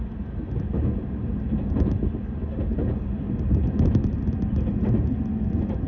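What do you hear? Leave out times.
Running noise of a moving train heard from inside the passenger car: a steady low rumble of wheels on rail with scattered short knocks and clatter.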